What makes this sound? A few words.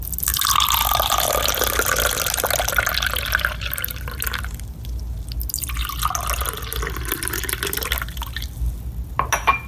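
pouring wine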